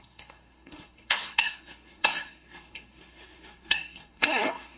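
Metal spoon and fork clinking and scraping against a ceramic plate: several sharp clinks, the loudest and longest about four and a half seconds in.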